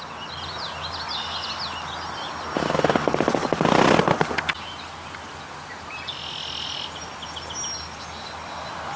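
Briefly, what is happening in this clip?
Small birds chirping and singing across an open meadow.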